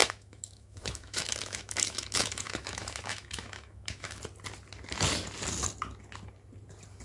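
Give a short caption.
Small plastic bag of cardboard jigsaw puzzle pieces crinkling and rustling in irregular bursts as it is opened and handled, with the pieces tipped out and spread by hand.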